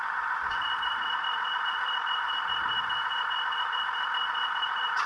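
Class 158 DMU door-opening sequence played by a model train's sound decoder through its small on-board speaker: rapid high beeps, about five a second, of the door warning over the steady idling diesel engine, giving way near the end to a hiss as the doors open.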